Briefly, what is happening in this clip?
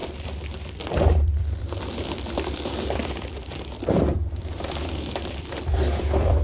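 Hands squeezing and pressing into a heap of crumbled reformed gym chalk, giving gritty crunches and powdery hissing.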